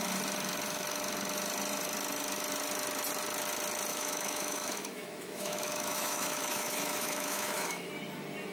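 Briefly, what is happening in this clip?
Industrial overlock sewing machine stitching in two runs.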